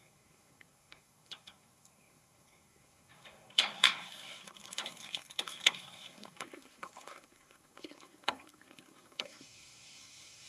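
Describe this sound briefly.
Wort splashing and sloshing in a stainless brew kettle as a copper immersion chiller is worked in it, with sharp clinks of metal.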